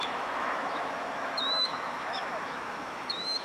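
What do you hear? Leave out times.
Killdeer calling.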